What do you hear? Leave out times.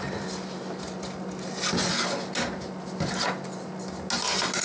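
Thin plywood kit pieces clicking, tapping and scraping against each other and a wooden tabletop as they are handled and slotted together.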